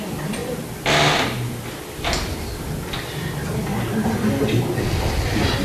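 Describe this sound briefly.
Indistinct voices talking away from the microphone in a room.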